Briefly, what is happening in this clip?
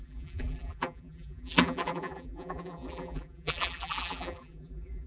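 Water sloshing and trickling against a boat, broken by a few sharp knocks.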